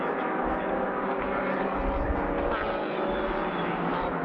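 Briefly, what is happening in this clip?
Historic racing car engines running hard on the circuit, several cars passing one after another, their engine pitch rising and falling as they go by.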